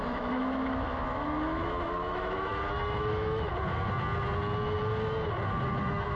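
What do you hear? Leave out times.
A track-day vehicle's engine heard onboard.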